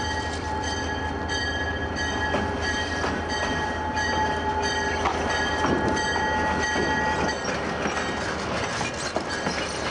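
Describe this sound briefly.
Diesel freight train led by a GP39-2 locomotive rolling slowly past, with a heavy-duty flatcar's wheels clicking over the rail joints.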